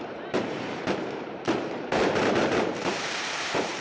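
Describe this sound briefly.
Aerial fireworks bursting overhead in quick succession.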